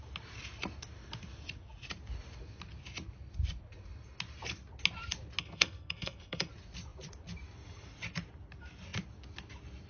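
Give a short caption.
Hoof knife paring a horse's hoof: a long run of crisp, irregular cuts and scrapes as the blade slices through the sole.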